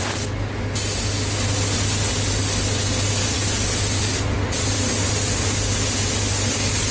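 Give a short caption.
Anest Iwata LPH-80 gravity-feed spray gun hissing steadily as it sprays clear coat over base coat.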